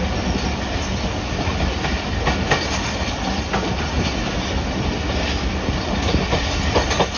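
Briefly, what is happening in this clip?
Pak Business Express passenger train running along the line, heard from aboard: a steady rumble of the coach with the wheels clicking and clattering over the rail joints.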